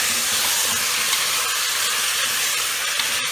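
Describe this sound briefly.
Raw chicken pieces frying in hot oil in an aluminium pressure cooker.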